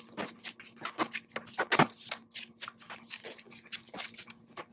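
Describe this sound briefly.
Gloved hands handling and taping a flat spiral copper pancake coil.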